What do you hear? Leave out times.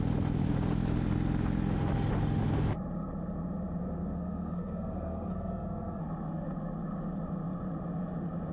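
Motorcycle engine running steadily at cruising speed, with wind and road noise.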